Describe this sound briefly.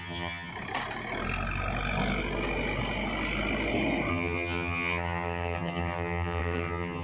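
Caterpillar 424B backhoe loader's diesel engine running under load as the front bucket pushes a large uprooted tree, with a steady high whine over the engine.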